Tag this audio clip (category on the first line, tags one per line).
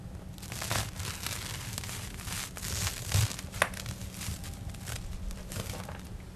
Sound effects > Natural elements and explosions
FR-AV2
halloween
NT5
Rode
spider-web
spooky
Tascam
web
webbing